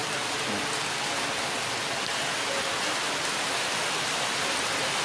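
Steady rushing hiss like falling rain, even throughout, with a single sharp click about two seconds in.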